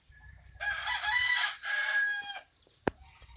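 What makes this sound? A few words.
rooster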